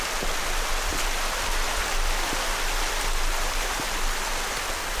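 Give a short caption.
Steady rushing of a shallow creek, with wind rumbling on the microphone and a few faint knocks.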